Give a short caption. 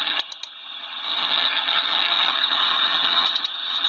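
Hand hammer striking a bar of hot spring steel on an anvil in quick, even light blows, over a steady hiss.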